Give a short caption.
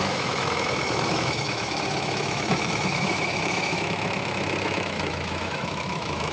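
Sonalika DI 750 diesel tractor engine running steadily while pulling a heavily loaded trolley, slowly growing fainter.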